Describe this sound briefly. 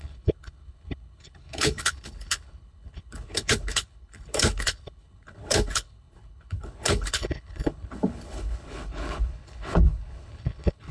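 A series of sharp metallic snaps, mostly in pairs, as a strip of felt is fastened to a log door post with a hand tool. A heavy wooden thump follows.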